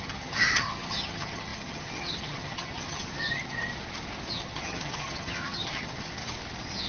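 Tui calling faintly: a louder cluster of short notes just under half a second in, then scattered brief chirps and clicks, with a couple of short sliding whistles around the middle.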